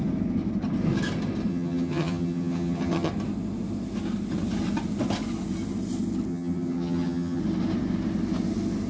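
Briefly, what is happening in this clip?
JCB backhoe loader's diesel engine running steadily under load while the backhoe bucket works gravel in a trench, with scattered knocks and clatter of stones and the bucket throughout.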